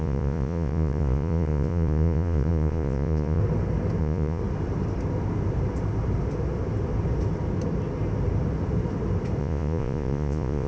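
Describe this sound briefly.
Steady cabin noise of an Airbus A320 in flight: a deep rush of airflow and engine rumble heard inside the cabin.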